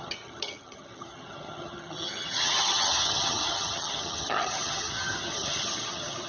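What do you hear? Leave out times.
Fermented rice batter for vellayappam sizzling as it is ladled onto a hot dosa pan and spread out.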